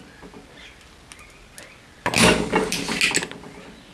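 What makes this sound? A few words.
desoldering pump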